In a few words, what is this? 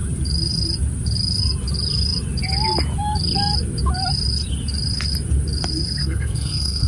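insects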